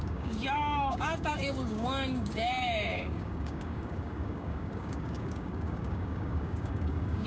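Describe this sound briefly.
Steady low rumble of road and engine noise inside a moving car's cabin, with a few sharp clicks and rustles from a small plastic package being handled early on.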